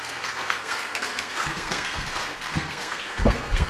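Audience applauding. A few low thumps about three and a half seconds in come from a handheld microphone being handled as it changes hands.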